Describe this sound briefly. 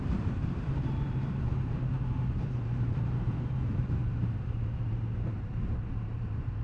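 Kawasaki Z900's inline-four engine running steadily at highway cruising speed, with wind rushing past.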